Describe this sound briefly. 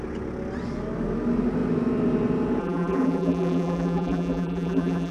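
TYM T574 tractor's diesel engine running steadily.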